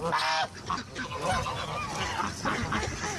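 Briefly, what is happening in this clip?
Domestic geese honking repeatedly while being hand-fed.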